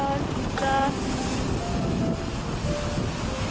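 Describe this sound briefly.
Sea surf breaking and washing up a sandy beach, with wind buffeting the microphone as a low rumble.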